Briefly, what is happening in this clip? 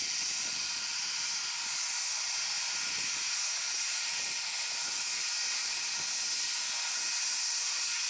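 Jet engines of an Airbus A320-family airliner running at taxi power.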